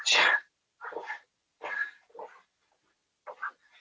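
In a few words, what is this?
voice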